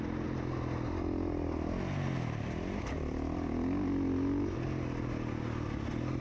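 Motocross dirt bike engine under hard riding, revving up and easing off several times, its pitch climbing and falling as the rider accelerates and backs off.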